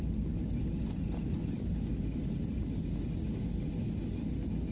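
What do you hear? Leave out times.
Passenger jet cabin noise during the landing rollout: a steady rumble of engines and wheels on the runway.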